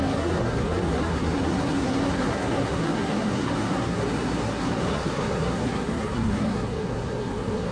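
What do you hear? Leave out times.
Mercedes Sprinter 312D motorhome's five-cylinder turbodiesel running under way, with its engine drone and road noise heard from inside the cab, its pitch shifting slowly.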